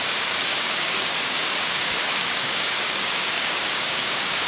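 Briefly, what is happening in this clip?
Water of a rocky cascading waterfall rushing steadily, an even hiss.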